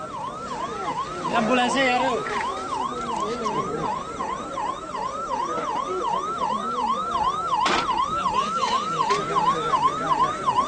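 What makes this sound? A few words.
siren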